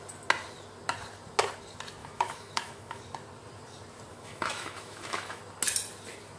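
Chopsticks tapping and scraping against a plate and the rim of a stainless steel bowl as sliced lemongrass is pushed off the plate into the bowl: a string of sharp, irregular clicks.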